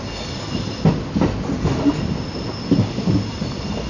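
Express train coach running along the track, heard from its open doorway: a steady rumble of wheels on rail broken by a run of irregular wheel knocks over the rail joints, with a faint thin high ringing above.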